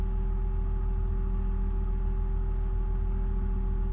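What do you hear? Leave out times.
Heavy diesel engine of earth-moving machinery running at a steady speed, heard from inside a cab.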